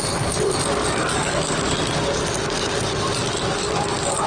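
Stick (MMA) welding arc crackling steadily as a 3.2 mm electrode is run at 150 A from a JACPRO ARC200PRO inverter welder. The arc burns evenly, which the welder takes as the sign of a very stable arc at that setting.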